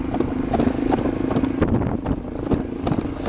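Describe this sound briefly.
Alpine slide sled running fast down its trough track through the curves: a steady rolling rumble with many quick rattling knocks.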